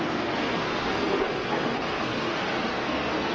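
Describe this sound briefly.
Steady, even noise of a copper smelter's furnace plant at work, with no distinct knocks or changes.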